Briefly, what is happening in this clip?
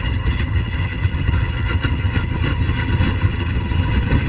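A race car's engine heard from inside the cockpit at racing speed.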